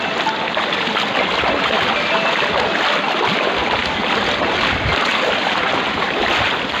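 Steady rush of flowing river water, with many small ticks and splashes through it.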